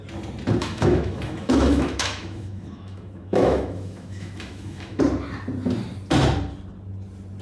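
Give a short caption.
A child thumping around a table.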